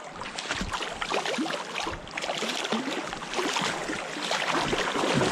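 A hooked arctic grayling splashing and thrashing at the surface of shallow water as it is reeled in to the shore: a run of irregular splashes and slaps.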